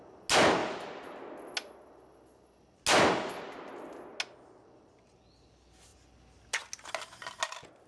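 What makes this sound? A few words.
rifle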